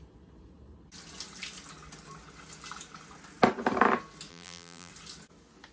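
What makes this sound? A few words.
water tap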